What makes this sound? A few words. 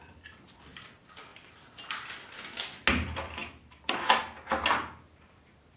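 3D printer parts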